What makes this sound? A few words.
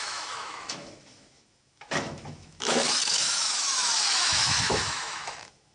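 power screwdriver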